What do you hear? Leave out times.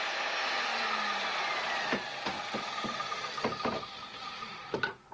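Small power saw running and cutting thin wood strips, with several sharp clicks and knocks from the wood.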